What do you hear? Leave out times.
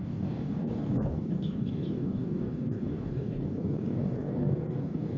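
Steady, loud rush of wind buffeting the microphone of a camera mounted on a moving bicycle, with road traffic and motorcycles underneath.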